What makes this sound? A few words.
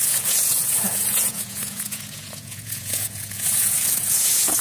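rustling grass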